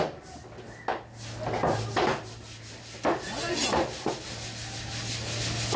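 Heavy curved knife chopping through a whole skipjack tuna onto a wooden block: about eight hard, irregularly spaced chops.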